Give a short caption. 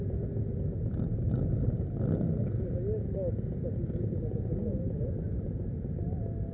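Steady low rumble of motorcycle engines running among a large gathering of bikes, with people's voices in the background.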